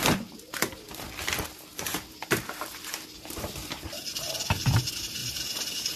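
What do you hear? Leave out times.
Clear plastic food bag crinkling and rustling in quick irregular bursts as pieces of Spanish mackerel are taken out of it.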